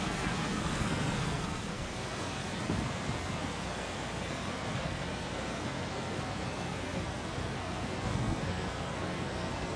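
Steady rushing noise of wind blowing on the microphone, an even hiss without any distinct events.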